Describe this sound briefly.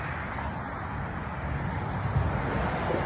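Highway traffic going past at speed, a steady roar of tyres and engines.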